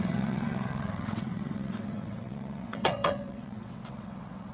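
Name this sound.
vehicle engine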